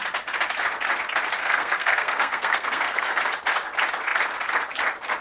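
Audience applauding, a dense run of many hands clapping that starts as a thank-you speech ends.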